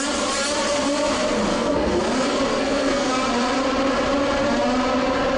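A car driving along the road: steady engine and road noise, with a few tones that slowly drift in pitch.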